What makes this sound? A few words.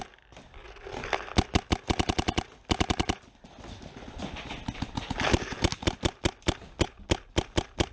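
paintball marker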